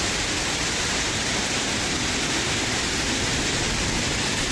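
Steady rush of a waterfall and a stream running over rock, growing slightly louder near the end.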